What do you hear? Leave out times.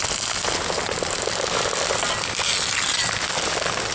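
Two eggs frying in a cast-iron pan over a campfire, with scattered sharp crackles from the fire.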